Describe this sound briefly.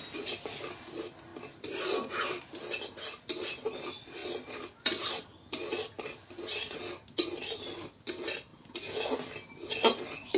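Metal spatula scraping and stirring dry semolina around a black iron karahi, an uneven run of scrapes and clinks against the pan as the semolina is dry-roasted.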